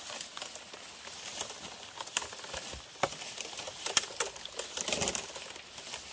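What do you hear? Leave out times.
Irregular rustling and crinkling, scattered with light clicks and ticks, like something being handled or worked by hand.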